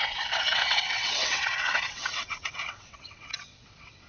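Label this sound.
toy crane motor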